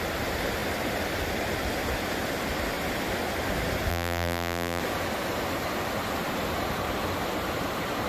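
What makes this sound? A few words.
river rapids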